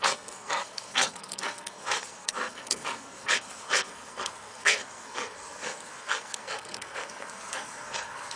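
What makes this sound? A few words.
dog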